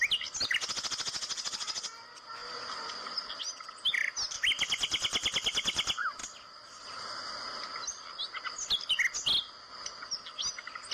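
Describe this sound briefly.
A flock of budgerigars chirping and chattering.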